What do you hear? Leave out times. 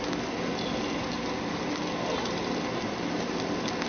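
Raw bacon strips sizzling in hot frying oil in a pan: a steady crackling hiss, with a faint steady low hum underneath.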